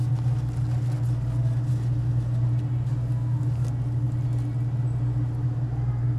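A steady low machine hum, with a few faint clicks over it.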